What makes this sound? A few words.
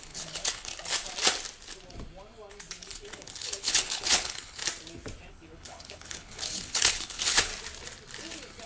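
card pack wrapper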